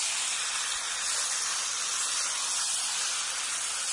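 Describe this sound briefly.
Pork belly pieces with spice paste sizzling in a large metal wok as they fry in their own fat, turned now and then with a metal spatula.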